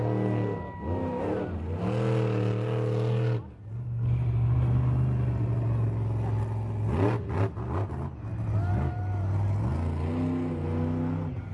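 Monster truck engine running hard under throttle, revving up and easing off. The sound drops away briefly about four seconds in, then comes back. There are quick up-and-down revs a few seconds later.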